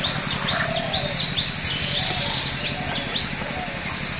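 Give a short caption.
Birds chirping and calling: many short high notes come and go.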